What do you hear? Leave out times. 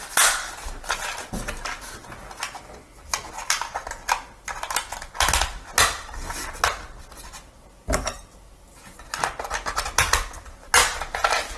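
Plastic body of a Kodak FunSaver disposable camera being handled and pressed together.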